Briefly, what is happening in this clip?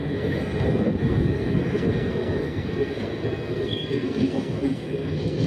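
Passenger train running along the line: a steady rumble of wheels on the rails, with clickety-clack over the rail joints.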